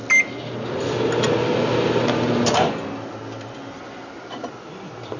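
Microwave oven: a single short keypad beep, then the oven running with a steady hum for about two seconds, ended by a sharp click as the door is opened about two and a half seconds in.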